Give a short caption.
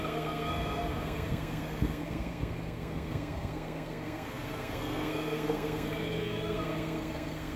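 Engine of a truck-mounted aerial work platform running steadily to power the raised boom: a constant low drone.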